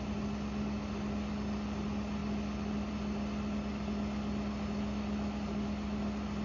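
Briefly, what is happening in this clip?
Heavy diesel engine running steadily at a constant speed.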